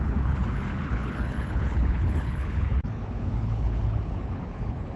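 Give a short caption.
City road traffic: cars driving past on a wide street, a steady rumble of engines and tyres.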